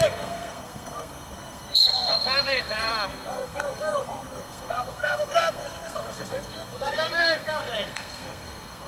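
Footballers shouting to each other across the pitch, with a single short, loud referee's whistle blast a little over one and a half seconds in. A sharp knock sounds just after the start and another near the end.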